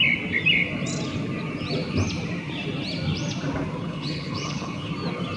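A small bird calling: a few quick twitters at the start, then a run of repeated high, arched chirps about every half second from about one and a half seconds in, over faint outdoor background noise.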